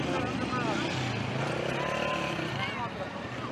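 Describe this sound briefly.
Several people talking as they walk beside a road, with motor traffic driving past.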